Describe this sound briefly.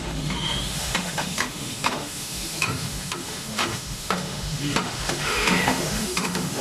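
Chicken sizzling on a large flat tawa griddle while metal spatulas scrape and clack against the iron, stirring and chopping the pieces.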